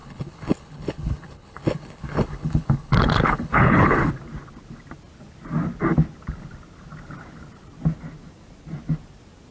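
A kayak being paddled through a shallow, narrow stretch of creek: irregular splashes and scrapes of paddle and hull, the loudest a little after two and a half seconds in.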